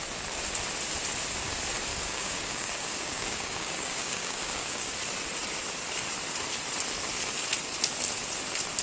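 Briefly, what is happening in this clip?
Heavy tropical rain pouring steadily onto roofs and a paved street, with water running off the roof edges.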